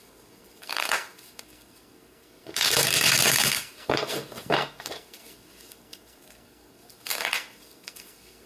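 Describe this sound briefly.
A tarot deck being riffle-shuffled on a table.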